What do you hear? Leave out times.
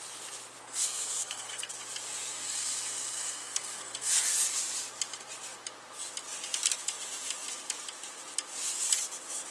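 Hands turning and handling a plastic 1/100 Gundam model kit figure on a tabletop: faint rubbing and shuffling with a few small plastic clicks, over a low steady hum.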